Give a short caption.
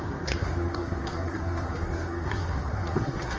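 Close-miked chewing of a mouthful of Samyang Rose spicy instant noodles: scattered soft mouth clicks and smacks.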